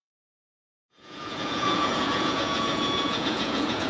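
Big Thunder Mountain mine-train roller coaster running on its track during test runs. It fades in a little over a second in and then holds steady, with a thin high whine running through it.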